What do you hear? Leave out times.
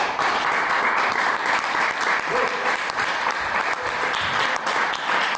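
Audience applause breaking out after a silence.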